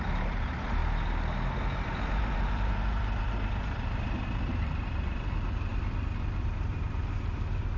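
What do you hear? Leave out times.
Diesel semi truck running steadily at low speed as it pulls a lowboy trailer past, with a strong low engine hum.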